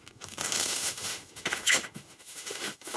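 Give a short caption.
Plastic packaging bags and packing being handled and unwrapped.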